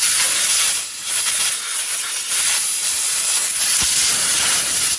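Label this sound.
air blow gun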